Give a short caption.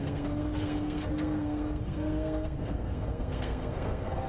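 BMW 325 Group H rally car's engine heard from inside the cabin, revving up through the gears and dropping back again and again, over the rumble and crunch of tyres and stones on gravel.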